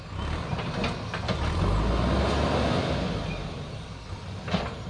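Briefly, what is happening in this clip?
Diesel engine of a JCB 3DX backhoe loader running under hydraulic load as its backhoe digs a trench, with scattered knocks and clatter from the bucket working the soil.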